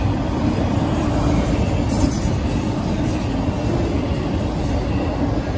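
Double-stack intermodal train's container-loaded well cars rolling past, a steady rumble of steel wheels on rail.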